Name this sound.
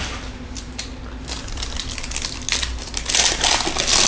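card pack wrapper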